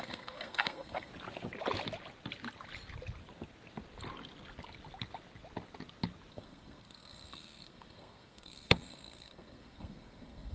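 A hooked bass splashing at the surface beside an inflatable float tube, then scattered knocks and clicks as the rod is set down and the landing net handled, with one sharp click about eight and a half seconds in.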